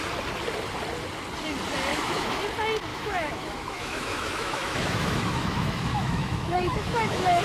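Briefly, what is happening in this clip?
Small waves washing in on a sandy beach, a steady hiss of surf, with distant voices of people on the beach.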